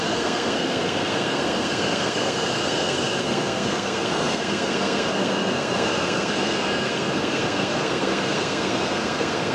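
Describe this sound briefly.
E7 series Shinkansen train running past on the rails: a loud, steady rolling rumble with a faint steady high whine over it.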